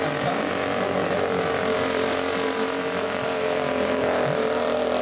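Vintage motorcycle engine running at a steady, even note as the bike rides up the road.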